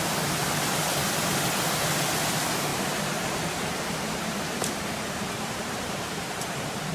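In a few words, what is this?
creek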